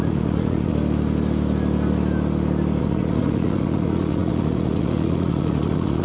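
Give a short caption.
Miniature diesel-hydraulic Bo-Bo locomotive D1994 "Eastleigh" running as it approaches.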